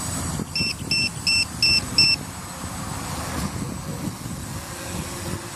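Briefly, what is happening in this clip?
F330 quadcopter's motors and propellers whirring in flight.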